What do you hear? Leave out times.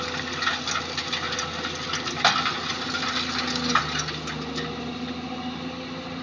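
Kobelco hydraulic excavator's diesel engine running steadily.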